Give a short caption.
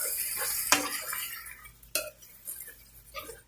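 Metal spoon stirring mutton and yogurt in a nonstick frying pan.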